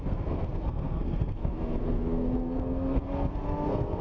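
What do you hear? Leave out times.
Porsche Cayman S engine heard from inside the cabin at track speed, rising in pitch through several hard pulls with easings in between, over steady road and wind noise.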